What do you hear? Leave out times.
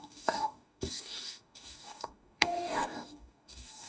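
A wooden spatula scraping and stirring sesame seeds around a cast-iron skillet as they dry-roast, in repeated irregular strokes with short pauses between them; the seeds rasp and rustle against the iron.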